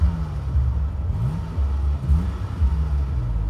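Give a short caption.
Vehicle engine running close by, with the revs rising briefly several times.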